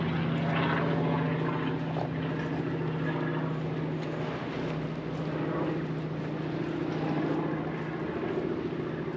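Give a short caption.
A steady low engine drone made of several held tones that shift slightly in pitch.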